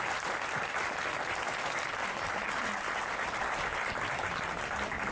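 An audience applauding, dense and steady clapping.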